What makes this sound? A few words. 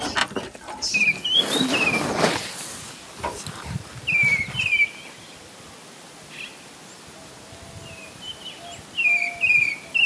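birds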